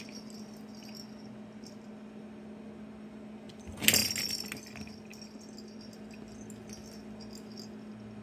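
Toy balls clattering inside a cardboard scratcher box as a cat paws at them through its holes: a short burst of rattling clicks about four seconds in, with a few faint clicks near the start and the end.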